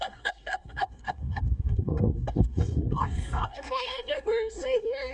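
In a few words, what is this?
laughter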